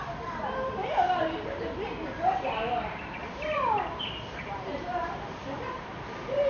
in the small Park, Children and the elderly, Sweep the floor, Sony ECM-MS907+Sony Hi-MD MZ-RH1